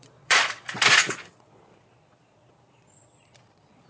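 Steel chain rattling and scraping as it is laid over a log, two short bursts in the first second and a half, then nearly quiet.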